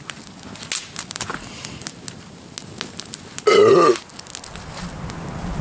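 A man's short throaty vocal sound, burp-like, about three and a half seconds in, after a sip of scotch. Light scattered clicks and taps come before and after it.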